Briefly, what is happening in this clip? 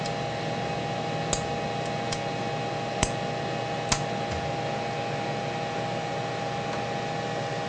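Steady hum of an open, powered Altair 8800b computer's cooling fan and power supply.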